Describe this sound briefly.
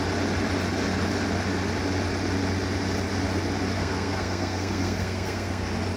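Small 7.2-volt DC motor spinning a plastic fan blade in a cardboard housing: a steady whirring hum with rushing air.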